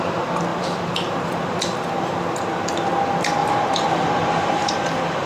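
A person chewing a steamed momo dumpling: irregular sharp, wet mouth clicks and smacks, about two a second, over a low steady hum.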